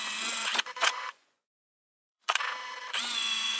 Sound effects > Objects / House appliances
An old Canon point 'n shoot camera turning on and off, autofocusing, zooming in and out and taking a photo. Recorded with a Zoom H2n, using only the mid microphone (single cardioid condenser)